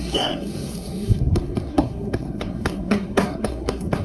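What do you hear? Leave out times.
A hand patting a dog's body through a fabric shirt.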